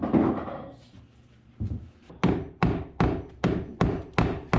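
Hammer driving a cable staple over white electrical cable into a wooden wall stud: a quick, even run of about seven strikes, roughly two and a half a second, in the second half. A thud and rubbing from handling the cable and staple come at the start.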